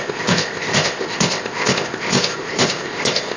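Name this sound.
punch press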